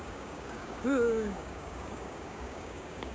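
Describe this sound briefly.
Creek water running steadily.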